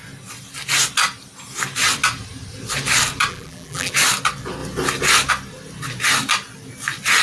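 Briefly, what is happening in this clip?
Small kitchen knife slicing raw jackfruit into thin strips on a plastic cutting board.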